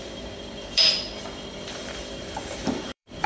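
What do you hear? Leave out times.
Metal spoon clinking against a glass mixing bowl.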